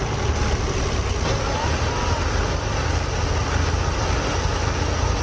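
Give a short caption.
Fiat 480 tractor's three-cylinder diesel engine running steadily under load, a loud low rumble, as it strains with its wheels sunk in a deep pile of chopped green fodder.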